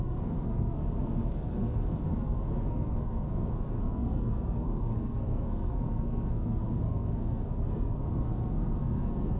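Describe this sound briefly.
Car driving at freeway speed: a steady, low rumble of tyres on the road and engine drone, with no change in speed.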